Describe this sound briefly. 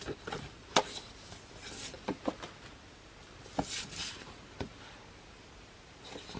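Large printed photo sheets being handled and shuffled: scattered light taps and rustles as the sheets knock and rub against one another.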